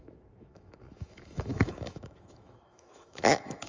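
Pink latex pig squeeze toy letting out a loud grunting noise twice as it is pressed and bitten, about one and a half seconds in and again near the end, with a dog's claws clicking on a hardwood floor.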